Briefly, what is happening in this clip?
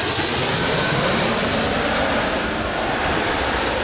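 Airbus A320 jet airliner on final approach to land, its engines giving a steady loud rush with a whine. The whine and other tones slide slowly down in pitch as the jet draws nearer.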